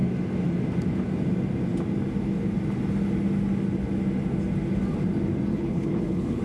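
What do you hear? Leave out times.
Jet airliner engines heard from inside the cabin while taxiing: a steady rumble.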